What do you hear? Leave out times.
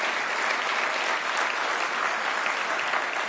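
Audience applauding steadily, a dense even clapping that holds without a break.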